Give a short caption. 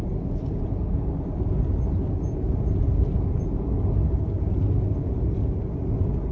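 Steady low rumble of tyres and engine inside a car cabin at highway speed on a wet road.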